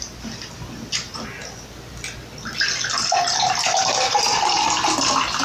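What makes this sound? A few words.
pouring water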